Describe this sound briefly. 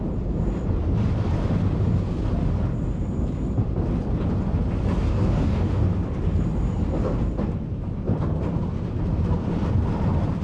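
Tram in motion: its wheels run on the rails with a steady, loud running noise, and a few brief high-pitched squeaks come through now and then.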